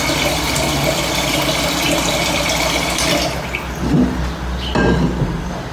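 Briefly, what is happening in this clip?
Kitchen tap running into a metal pressure-cooker pot, filling it with water; the filling note rises slightly as the pot fills.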